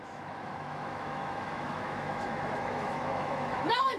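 Steady interior noise of a Transperth electric suburban train carriage: an even rumble with faint steady humming tones, slowly growing a little louder. A voice starts just at the end.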